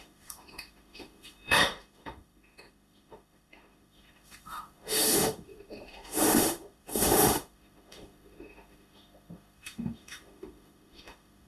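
A person slurping Korean ramen noodles in three long sucks about five and a half to seven and a half seconds in, between small wet chewing and mouth clicks. A single sharp click about one and a half seconds in is the loudest sound.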